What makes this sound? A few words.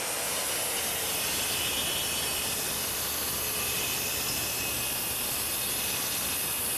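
circular saw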